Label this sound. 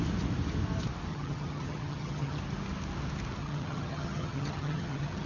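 traffic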